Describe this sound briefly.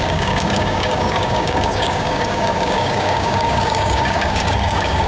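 Small garden-railway model locomotives running along the track with a train of open wagons: a steady mechanical running sound with fine rapid clicking.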